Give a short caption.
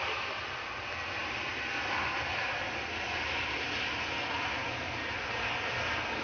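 Jet engines of a Boeing 737-800 (CFM56-7B turbofans) at takeoff power.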